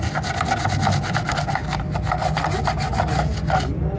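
Toothbrush bristles scrubbing a wet Dell motherboard coated in detergent powder, in quick repeated back-and-forth strokes, to wash the dirt off the board. The scrubbing stops near the end.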